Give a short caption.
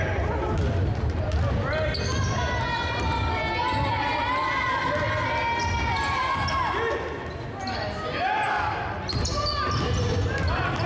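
Many spectators' voices overlapping in a gymnasium, with a basketball bouncing on the hardwood court during play.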